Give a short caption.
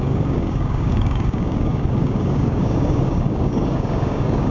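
Royal Enfield motorcycle's single-cylinder four-stroke engine running through its stock exhaust, heard from the saddle while riding at a steady cruise with no revving or gear changes.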